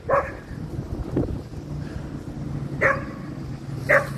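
Dogs barking in short single barks, about four in all, as the school bus arrives. Under the barks, from about two seconds in, runs the steady low drone of the bus's engine.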